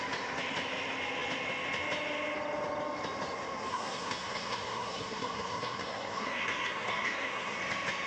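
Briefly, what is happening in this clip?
Indian Railways EMU suburban local trains running on the tracks.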